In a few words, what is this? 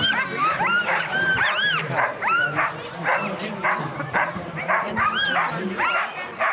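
dog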